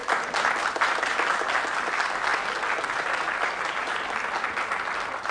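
Audience applauding: dense clapping from a room full of people that starts at once and eases slightly near the end.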